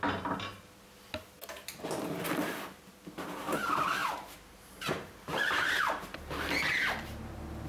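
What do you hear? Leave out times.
Screen-printing work.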